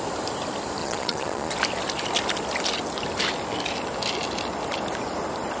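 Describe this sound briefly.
Steady rush of flowing river water.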